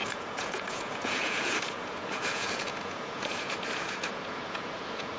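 Handling noise: scattered light clicks and two short scratchy rustles as the camera is moved in close over a paper magazine.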